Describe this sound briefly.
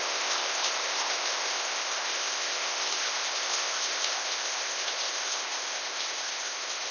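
Steady rain falling on a pickup truck and gravel: an even hiss with faint ticks of single drops striking.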